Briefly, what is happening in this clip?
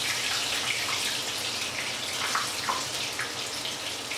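Hot fat sizzling and crackling in a frying pan as spoonfuls of batter fry.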